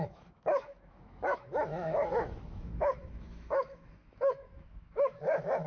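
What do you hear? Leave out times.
German Shepherd barking.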